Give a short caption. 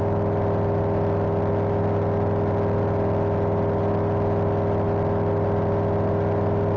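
Loud, steady drone of a Flight Design CTSW's Rotax 912 flat-four engine and propeller at climb power, heard inside the small cabin.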